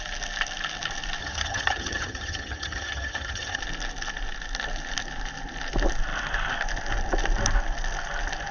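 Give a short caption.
Underwater sound picked up by a GoPro in its waterproof housing: a steady hiss scattered with sharp crackling clicks.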